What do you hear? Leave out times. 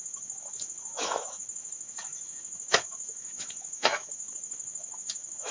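Eating rice and dal by hand.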